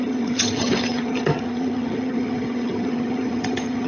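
Sharp computer mouse clicks: two about a second apart, then a fainter double click about three and a half seconds in. A steady low electrical hum runs underneath.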